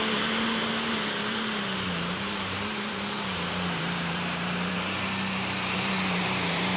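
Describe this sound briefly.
Turbocharged diesel engine of a John Deere light pro stock pulling tractor under full load, dragging the weight-transfer sled.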